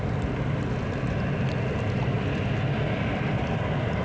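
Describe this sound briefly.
Embraer ERJ-195's twin General Electric CF34-10E turbofan engines running as a steady jet drone that slowly grows louder.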